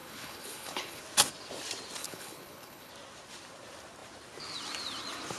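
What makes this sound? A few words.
bird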